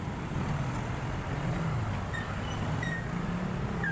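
Street traffic noise with a nearby vehicle engine running, its pitch rising and falling over a steady roadway hum.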